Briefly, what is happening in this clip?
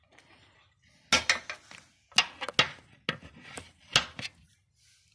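A small stack of Topps paper football stickers handled and flipped through by hand: paper flicks and snaps as the stickers are slid and shuffled, with soft rustling between.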